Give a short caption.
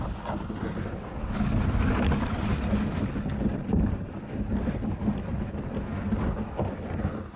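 Wind buffeting the microphone while a black plastic supplement tub is handled, tipped out and carried.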